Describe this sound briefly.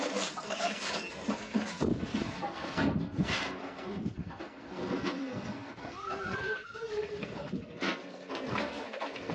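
Household clatter in a small room: a straw hand-broom swishing over rugs and a child's plastic toy balance bike rattling and rolling, in irregular knocks and rustles.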